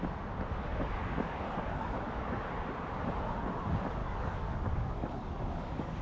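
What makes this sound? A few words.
traffic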